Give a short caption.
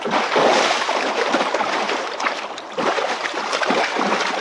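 A person swimming in a small pool, arms and body splashing and churning the water in an irregular run of splashes.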